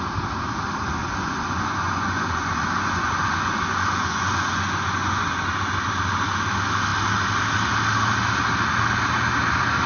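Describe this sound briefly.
MD900 Explorer helicopter's turbine engines running during startup.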